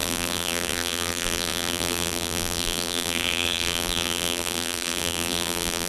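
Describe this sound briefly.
Birds chirping and singing in many short calls over a steady hiss, with flies buzzing.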